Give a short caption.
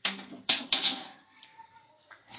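A steel spatula clinking against a large steel kadhai in a few sharp knocks.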